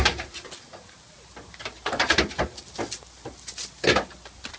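A goat kid's hooves knocking on boards and on a hollow drum as it hops about, the loudest knock right at the start and a few more from about one and a half seconds in. A few short soft calls are heard among them.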